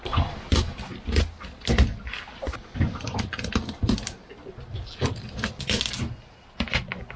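Irregular clicks, taps and knocks of a knife and raw lobster tails against a hard plastic plate, with shell crackling, as the tails are deveined.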